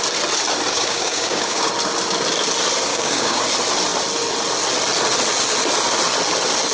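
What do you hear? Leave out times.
Eureka upright vacuum cleaner running as it is pushed back and forth over carpet through a pile of debris. Small bits rattle and click as they are sucked up through the nozzle.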